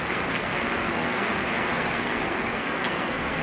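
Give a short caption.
Steady rain falling, an even hiss with scattered light drop ticks.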